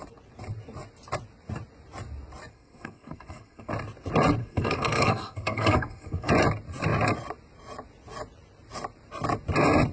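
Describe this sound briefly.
Stiff paintbrush scrubbing oil paint onto a plastic scale-model tank: quick rubbing strokes in bursts.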